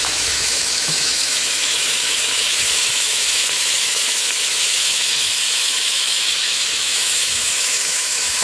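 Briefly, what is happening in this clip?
Floured chicken pieces frying in hot oil in a large pot: a steady sizzle.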